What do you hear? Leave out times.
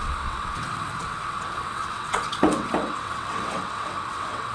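Water poured from a steel mug into gram flour and the wet batter squished by hand, with a few soft knocks of hand and mug against the bowl, over a steady background hum.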